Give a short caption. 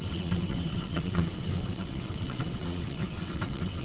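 DeltaMaker delta 3D printer running mid-print: its stepper motors and effector cooling fan make a steady mechanical hum as the print head moves.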